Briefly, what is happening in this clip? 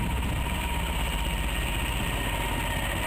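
Diesel locomotive running as it hauls coaches into the station.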